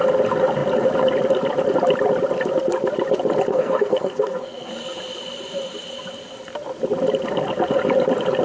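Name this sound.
water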